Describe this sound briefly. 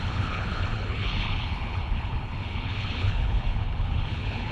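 Wind rushing over the camera microphone in paraglider flight.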